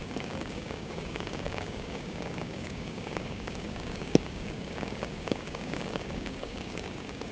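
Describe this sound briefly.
Steady rain falling on a surface, with scattered drops ticking.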